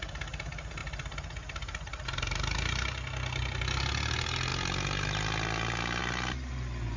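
Tractor engine running with a steady rhythmic chug. It gets louder about two seconds in, its pitch falls gradually over the next few seconds, and it cuts off abruptly at the end.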